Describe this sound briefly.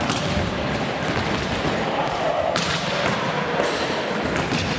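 Volleyballs being struck and bouncing on a sports hall floor: several sharp thuds at irregular intervals.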